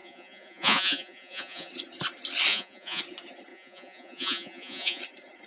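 A metal chain bracelet hung with beads and charms being handled and untangled, its links and dangles clinking and rustling in short bursts, with the sharpest clink about half a second in.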